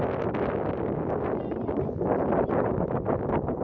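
Wind buffeting the microphone: a loud, gusting low rumble.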